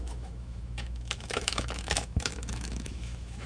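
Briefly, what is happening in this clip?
Small plastic sachets from a Popin' Cookin' hamburger candy kit being handled and torn open: soft crinkling, tearing and scattered small clicks.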